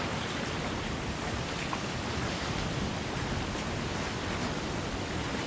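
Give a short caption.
Ocean surf washing onto a sandy beach, a steady rush of noise, with wind on the microphone.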